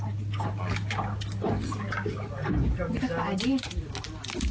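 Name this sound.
cutlery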